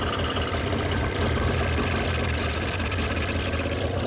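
Evinrude 40-horsepower outboard motor running steadily on flushing muffs while fogging oil is sprayed into its carburetors, which makes it start to slow down a little.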